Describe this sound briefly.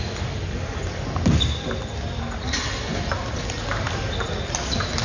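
Sharp knocks of a table tennis ball off bat and table.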